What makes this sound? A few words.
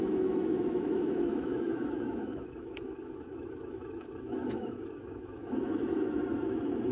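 golf cart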